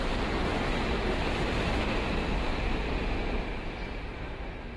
大林火車站, Chiayi County - In the station hall
In the station hall, lunar New Year, traffic sound, The train passed
Binaural recordings, Sony PCM D100+ Soundman OKM II